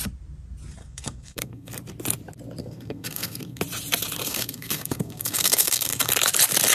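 Light rustles and clicks of a clear plastic card sleeve being handled. From about three seconds in, a Disney Lorcana booster pack's foil wrapper crinkles and tears as it is ripped open, loudest near the end.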